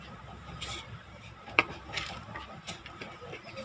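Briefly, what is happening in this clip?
Hands handling a thuja (arborvitae) and its root ball in a pot of loose potting soil.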